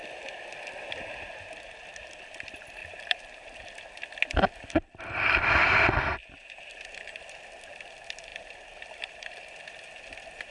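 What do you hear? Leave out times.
Underwater sea ambience: a steady muffled water hiss with scattered faint clicks.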